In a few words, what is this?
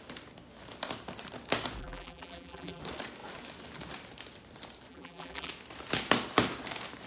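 wrapping paper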